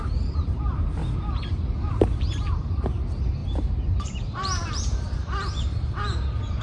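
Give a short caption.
Crows cawing and smaller birds chirping, in short calls that come and go with busier stretches, over a steady low background rumble.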